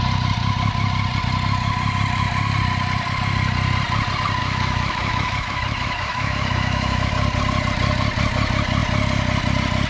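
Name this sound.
motorcycle engine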